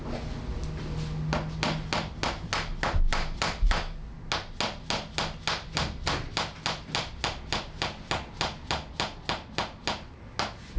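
A mallet rapidly tapping a rod held against a patient's back, a percussive chiropractic adjustment. A few uneven knocks give way to a fast, even run of about six strikes a second, which stops shortly before the end with one last tap.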